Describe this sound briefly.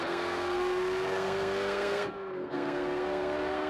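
Spec Corvette's V8 engine at race pace, heard from inside the car.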